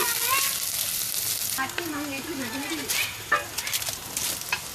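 Dried Bombay duck (bombili) fish sizzling as it fries in oil in a clay pot, stirred with a wooden spoon that scrapes against the pot in short strokes. A faint wavering call sounds in the background about two seconds in.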